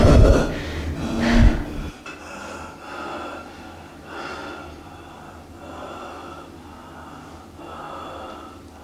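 A woman gasping through a hand held over her mouth, with two louder gasps in the first two seconds. After that come only faint breaths every second or two.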